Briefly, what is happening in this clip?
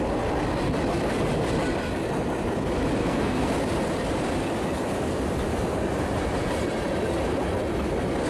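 Freight train cars (covered hoppers and boxcars) rolling past close by at steady speed: a loud, continuous rumble and rattle of steel wheels on the rails.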